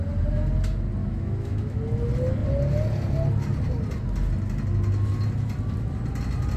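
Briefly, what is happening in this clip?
Interior of a Scania K94UB city bus on the move: a steady low engine and road rumble with a couple of sharp rattling clicks.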